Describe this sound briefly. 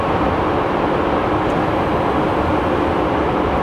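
Ferrari 458's flat-plane V8 starting through an IPE Valvetronic exhaust.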